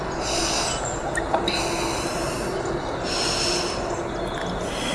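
A woman breathing slowly in and out, about four breaths in a row.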